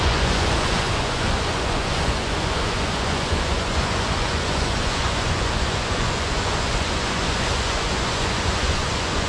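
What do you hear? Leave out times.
Steady, unbroken rush of a large waterfall, water crashing onto rocks with no change in level.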